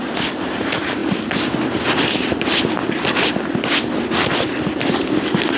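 Footsteps crunching through snow: an uneven run of crunches and sharp clicks.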